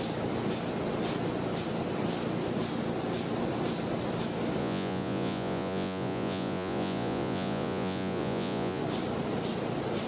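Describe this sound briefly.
Burmeister & Wain 884-WS-150 double-acting opposed-piston diesel running slowly.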